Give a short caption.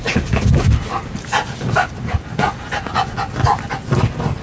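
A dog panting as it mounts and wrestles a large plastic zebra toy.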